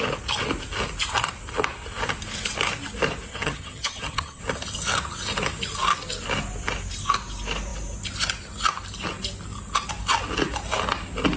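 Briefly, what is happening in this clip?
Frosty shaved ice being bitten and chewed, a dense, continuous run of crisp cracks and crunches.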